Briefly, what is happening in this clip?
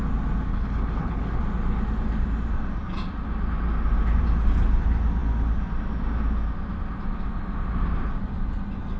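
Interior running noise of a Solaris Urbino 15 III city bus under way: the low drone of its 9.2-litre DAF PR228U1 diesel engine and road rumble, with a few light rattles.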